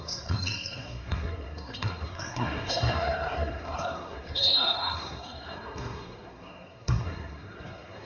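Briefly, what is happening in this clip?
A basketball being dribbled on a hardwood gym floor, with repeated sharp bounces ringing in a large hall, and voices talking and calling throughout.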